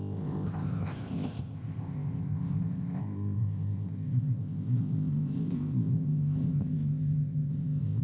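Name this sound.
motorboat engine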